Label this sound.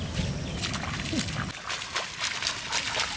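footsteps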